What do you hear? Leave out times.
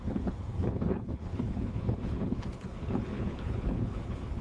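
Strong wind blowing across the microphone: a loud, low buffeting noise that rises and falls in gusts.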